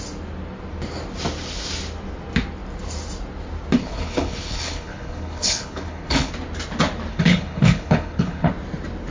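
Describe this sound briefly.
Dry rice being scooped out of a plastic storage bin and tipped into a metal pot: short rustling pours and sharp knocks and clatters of the scoop and container.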